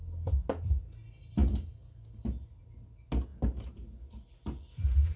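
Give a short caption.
About a dozen irregular knocks and clicks over a low, uneven rumble: handling noise in a small room.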